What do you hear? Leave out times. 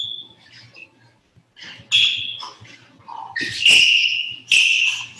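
Several short, high squeaks from sneaker soles on a wooden floor as a boxer steps and pivots while shadow boxing, some with a light footfall thud.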